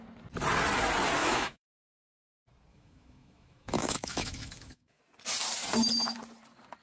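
Car tyre crushing brittle things in turn: a long crunch as a wrapped lollipop breaks, a moment of silence, then two bursts of cracking plastic as Rubik's cubes give way under the wheel.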